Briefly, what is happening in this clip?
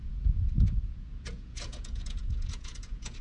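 Scattered light clicks and ticks from a handheld tape measure being held and steadied against a plastic kayak's bow, over a low steady rumble.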